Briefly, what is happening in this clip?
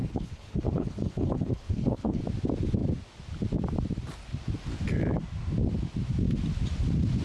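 Wind gusting across the microphone, an uneven low rumble that swells and drops.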